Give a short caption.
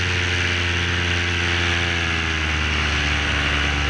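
Parajet V3 paramotor's engine and propeller running steadily.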